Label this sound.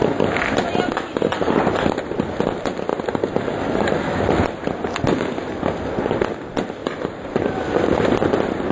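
fireworks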